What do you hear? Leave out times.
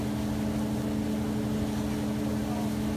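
Motorboat engine running steadily at towing speed, a constant even hum, over the rushing churn of the boat's wake.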